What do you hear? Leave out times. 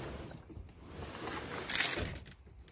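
Rotomolded plastic hull of a Hobie Pro Angler 14 fishing kayak sliding and scraping over a pickup's tailgate and ribbed bed liner as it is pushed into the bed.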